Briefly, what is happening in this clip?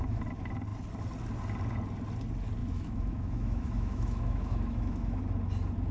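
Fishing boat's engine running steadily with a deep, even low rumble.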